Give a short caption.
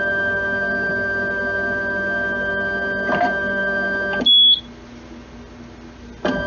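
HistoPro 414 linear slide stainer's carrier-transport mechanism running.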